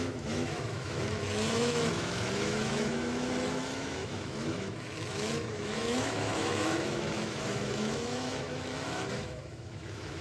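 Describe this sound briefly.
Several demolition derby cars' engines revving hard together, their pitch repeatedly climbing and dropping as the cars push and ram one another.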